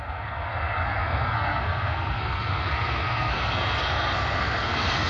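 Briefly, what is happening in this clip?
Ryanair Boeing 737 jet airliner's engines running on the runway.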